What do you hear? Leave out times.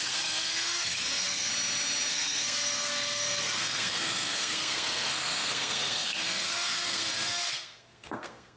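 Cordless drill boring holes into a wooden board.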